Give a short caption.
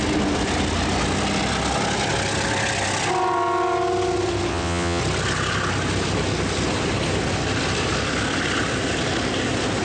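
Diesel-electric locomotives ZR2100 and DQ2006 hauling a loaded coal train, their engines growing steadily louder as they approach and pass close by, with rolling wagon noise.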